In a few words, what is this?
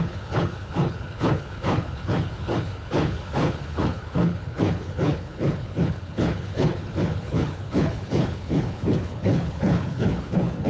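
steam locomotive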